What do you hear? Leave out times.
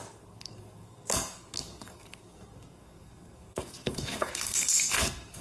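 Clear glitter slime being pressed and squeezed by hand, giving short sharp pops and clicks at irregular intervals, with longer runs of crackling squelches.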